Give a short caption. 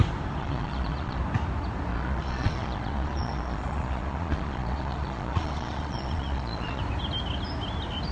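Outdoor ambience.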